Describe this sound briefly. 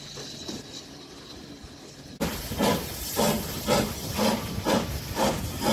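Steam locomotive pulling a train away, its exhaust chuffing in sharp regular beats that come faster and faster as it gathers speed.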